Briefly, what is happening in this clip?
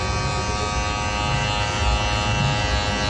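Electric hair clippers running with a steady buzzing hum while cutting a fade into the back of the head.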